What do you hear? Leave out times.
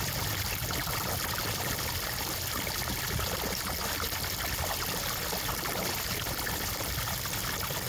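Water welling up from a submerged pipe outlet into a shallow pool, a steady bubbling and trickling without a break.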